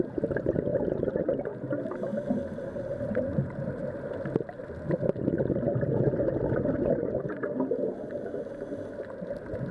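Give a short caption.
Underwater sound picked up by a diving camera.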